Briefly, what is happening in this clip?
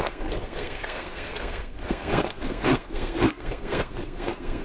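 Shaved ice being chewed close to the microphone: a dense, continuous crunching crackle, with brief lulls between mouthfuls.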